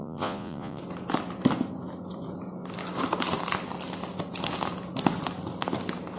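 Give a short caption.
Cardboard carton opened by hand and a foil packet pulled out of it: crinkling and rustling of the foil, with scattered clicks and taps.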